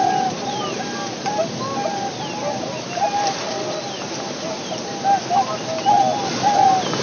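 Many birds calling at a distance: a steady stream of short, clear, mid-pitched notes that overlap one another, with faint higher chirps mixed in. A single sharp click comes near the end.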